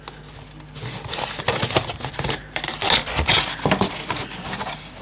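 Hands handling a small paper box: fingers pressing and rubbing its double-sided-taped sides, with quick paper rustles, clicks and taps. It starts about half a second in, is busiest around the middle and dies away near the end.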